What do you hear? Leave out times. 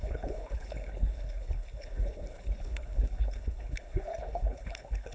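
Muffled underwater sound from a GoPro in its waterproof housing: low, irregular rumbling and gurgling of water moving around the camera.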